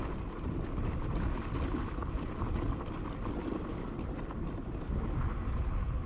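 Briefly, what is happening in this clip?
Crossfire HJ250 dirt bike engine running under way on a rough dirt trail, its note rising and falling a little with the throttle, mixed with wind buffeting the microphone.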